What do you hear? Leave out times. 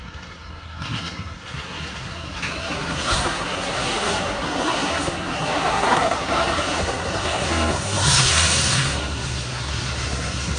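Amtrak Pacific Surfliner passenger train passing at speed.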